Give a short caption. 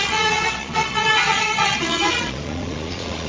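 Heavy truck engine labouring uphill under load.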